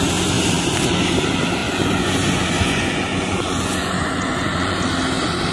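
Kubota DC-70G Plus combine harvester's diesel engine running steadily while harvesting rice, a continuous low drone with no sudden changes.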